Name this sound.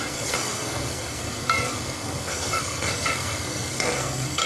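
stirring pot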